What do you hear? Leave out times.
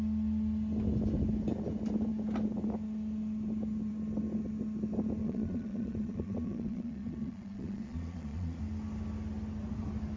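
Garbage truck engine running with a steady drone.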